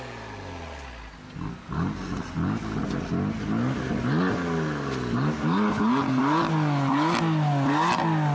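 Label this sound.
car exhaust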